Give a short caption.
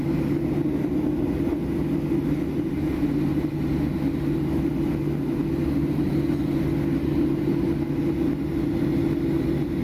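Steady cabin drone of a Boeing 737-800 taxiing, its CFM56-7B turbofan engines running at low taxi power, heard from inside the cabin as a constant low hum.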